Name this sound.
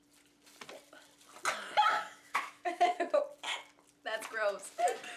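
laughter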